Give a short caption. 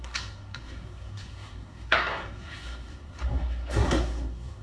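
Kitchen handling noises.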